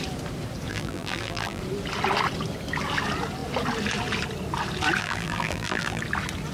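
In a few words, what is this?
water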